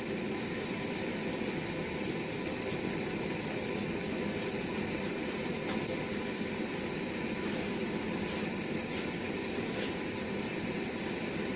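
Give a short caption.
Handheld gas torch burning with a steady, unbroken rushing noise, its flame held on an aluminium drink can.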